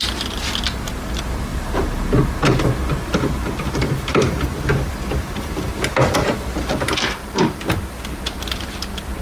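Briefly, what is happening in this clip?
Irregular small clicks and taps of a screwdriver turning the screws that fix the stand's metal bracket to the back of a Dell OptiPlex 3011 all-in-one PC, with knocks of the stand and tool being handled.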